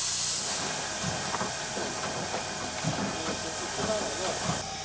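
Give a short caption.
JNR C57-class steam locomotive C57 1 standing and venting steam with a steady hiss.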